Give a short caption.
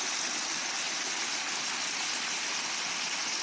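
Small rocky stream splashing over boulders in little cascades.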